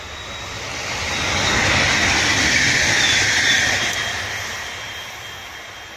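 Red electric multiple-unit passenger train passing close by at speed: a rushing rumble of wheels on rails that builds, peaks for about two seconds, then fades as the train runs away, with a faint high whine on top.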